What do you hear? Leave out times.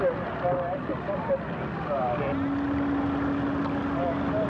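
A crowd of spectators on a boat chattering and calling out over a steady boat-engine drone.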